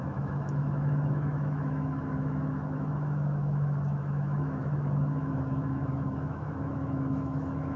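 Bus running at speed, heard from inside the cabin: a steady low drone of engine and road noise with an even engine hum.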